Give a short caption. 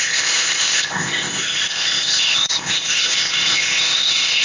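Turning gouge cutting the inside of a spinning silver maple burl bowl on a Nova Galaxi DVR lathe: a steady shearing hiss of wood being cut, over the lathe's hum.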